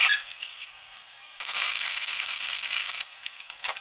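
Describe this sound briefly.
Metal tools and parts clinking, clicking and rattling as they are handled on a workbench, with two longer rough, noisy stretches.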